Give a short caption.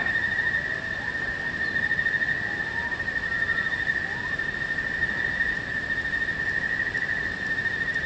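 Insect chorus.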